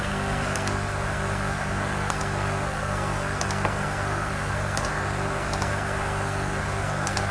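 Computer mouse button clicking, a few separate clicks, several as quick press-and-release pairs, over a steady low hum.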